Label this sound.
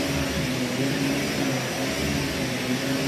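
vacuum cleaner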